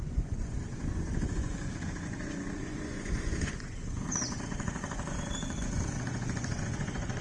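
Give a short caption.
Outdoor ambience dominated by a low rumbling noise.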